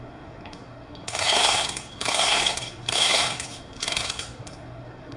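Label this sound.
chain hoist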